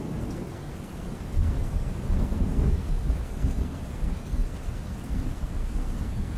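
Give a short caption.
Steady rain with a deep low rumble under it.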